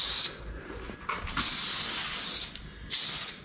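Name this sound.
spray can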